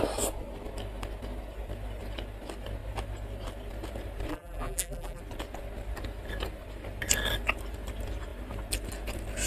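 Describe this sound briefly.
Close-up eating sounds: crisp kerupuk crackers crunching as they are bitten and chewed, in several bouts of sharp crunches, with wet chewing between. A metal spoon scrapes now and then against a stone mortar bowl.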